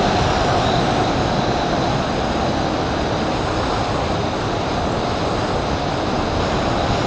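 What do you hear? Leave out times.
A Multiplex TwinStar RC plane's twin electric motors and propellers whining in flight, heard from a camera mounted on the plane, under heavy wind rush.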